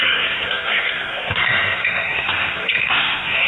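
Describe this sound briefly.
Badminton doubles rally: rackets strike the shuttlecock in a quick, irregular series of sharp clicks, and shoes squeak in short bursts on the court mat. The sounds are faint.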